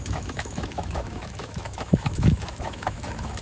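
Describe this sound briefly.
Horse hooves clip-clopping on a gravel lane while an Amish buggy rolls along, its spoked wheels rumbling and crunching over the gravel.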